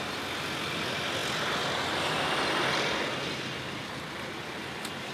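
Rushing noise of a passing vehicle, swelling to a peak about halfway through and then fading, over a faint steady hum.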